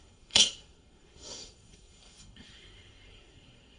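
One sharp click of a clear plastic craft piece handled on the table, followed by a soft hushing sound and then quiet room tone.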